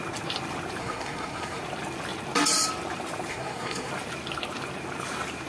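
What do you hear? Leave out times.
Thick curry simmering and bubbling in a metal kadai while a metal spoon stirs it.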